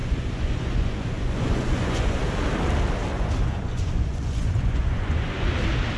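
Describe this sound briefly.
Surf breaking and washing up a pebble beach, with heavy wind buffeting the microphone as a constant low rumble.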